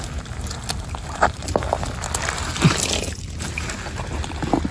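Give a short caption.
Hands digging into a crab burrow in wet mud.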